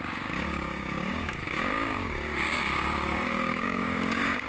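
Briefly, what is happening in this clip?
Dirt bike engine heard close up from the bike itself, its revs rising and falling over and over as it is ridden hard along a rough trail. Several sharp knocks and clattering jolts come through.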